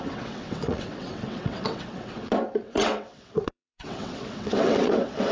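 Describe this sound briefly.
Steel parts of a model locomotive gas burner clinking, scraping and knocking as a steel mounting plate is worked off a row of steel burner tubes and the pieces are set down on a wooden bench.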